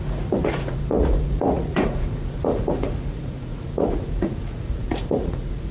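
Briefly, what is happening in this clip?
Footsteps on a hard floor: an irregular run of heel knocks from people walking slowly, some close together, over a faint steady low hum.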